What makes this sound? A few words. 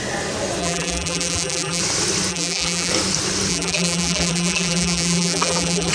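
frying oil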